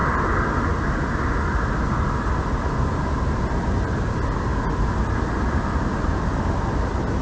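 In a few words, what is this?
ambient noise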